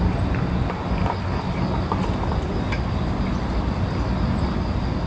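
Street cats eating wet food from a metal bowl: faint, scattered chewing and licking clicks over a steady low hum.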